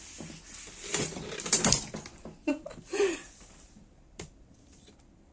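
Handling noise as a crocheted slipper is pulled onto a foot: fabric rustling and light knocks bunched together for about a second, two short murmured sounds in the middle, and one sharp click a little later.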